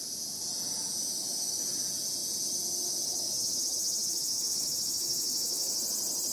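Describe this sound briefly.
Cicadas singing in the trees.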